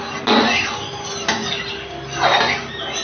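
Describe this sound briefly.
A metal spatula knocking and scraping in an aluminium kadai as it spreads hot oil.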